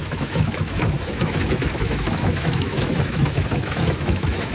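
Hail and heavy rain pelting parked cars and pavement: a dense, continuous patter of many small impacts over a loud downpour, with a steady low rumble underneath.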